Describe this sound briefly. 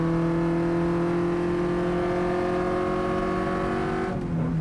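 Fiat Abarth 1000's rear-mounted four-cylinder engine pulling hard on track, heard from inside the car, its note climbing slowly in pitch.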